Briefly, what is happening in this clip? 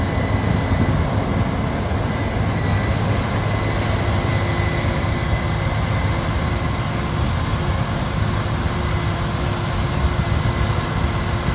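Case IH 7230 combine harvester running while harvesting corn: a steady engine drone and machinery noise with a thin steady whine.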